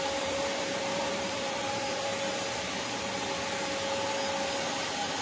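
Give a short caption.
Prolux X8 Elite backpack vacuum cleaner running steadily, a constant motor tone over a hiss of air.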